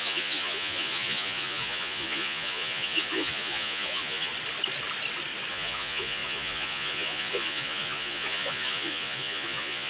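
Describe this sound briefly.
Shallow stream running over rock, a steady babbling rush, with a few small clicks and taps scattered through it.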